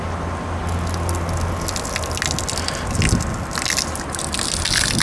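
Submersible solar well pump soft-starting: a low hum as the motor ramps up to speed, then water from the hose starting to gush and splatter, growing louder toward the end.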